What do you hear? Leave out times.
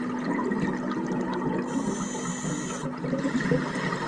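Scuba diver breathing through a regulator underwater.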